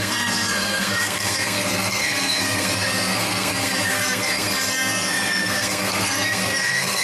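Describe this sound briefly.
Rotary tool with a carbide burr grinding into a burnt fibreglass circuit board, cutting away the carbonised material around a hole.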